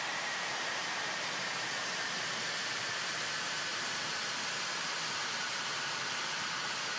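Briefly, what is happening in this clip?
An F-22 Raptor's twin Pratt & Whitney F119 turbofan engines running at taxi power, a steady high whine over a rushing hiss.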